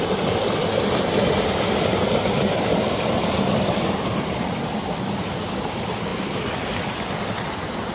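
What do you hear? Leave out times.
Waterfall cascading over rock into a pool.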